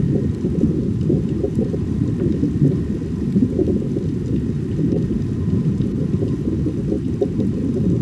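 Steady low rumble of underwater ambient noise picked up by a diving camera, with nothing higher in pitch above it.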